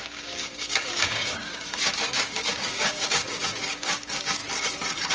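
Wooden spatula scraping and pushing a pizza crust along a wooden pizza peel in quick repeated rubbing strokes, working loose a pizza that is stuck to the peel.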